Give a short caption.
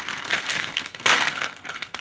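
Metallised plastic blind-bag sachet crinkling in the hands as it is handled and opened.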